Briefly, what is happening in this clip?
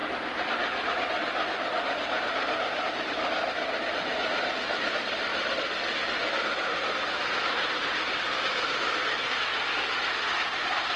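Norfolk & Western Class A 2-6-6-4 steam locomotive No. 1218 climbing the grade with a heavy passenger train, its working exhaust heard through the tunnel and growing steadily louder as it approaches.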